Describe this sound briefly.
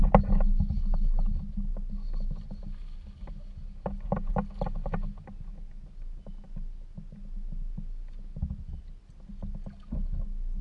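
Handling noise carried through the plastic hull of a Jackson Kayak Coosa HD fishing kayak: a low rumble with a run of knocks and clicks as the angler shifts in the seat and handles his rod.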